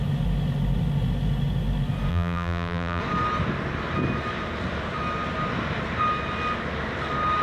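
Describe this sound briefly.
Heavy site machinery: a diesel engine running steadily while a backup alarm gives repeated high beeps.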